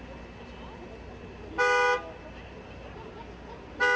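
A vehicle horn sounding two short honks about two seconds apart, each a steady multi-tone blast of under half a second, the second starting right at the end.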